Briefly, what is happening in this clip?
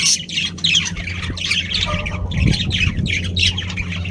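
Budgerigars chattering, with a dense, unbroken stream of quick high-pitched chirps and squawks, over a steady low hum.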